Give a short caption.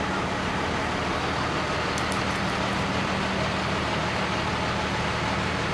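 A motor vehicle's engine running steadily at low speed, a continuous low hum under street noise.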